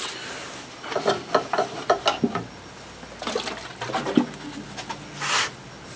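Paper towel crinkling and rustling as it is handled and wiped around a rifle barrel, with scattered light clicks and taps, and a short swish near the end.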